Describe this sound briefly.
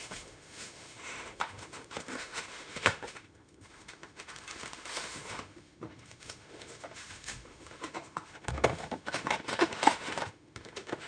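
Panini Select basketball hobby box and card packs being torn open by hand.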